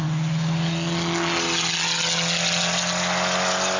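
KTM X-Bow's turbocharged four-cylinder engine pulling hard at fairly steady revs, the pitch holding nearly level and creeping up slightly near the end.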